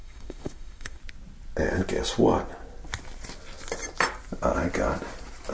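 Soft-spoken speech, with a few light clicks in the first couple of seconds before the voice comes in.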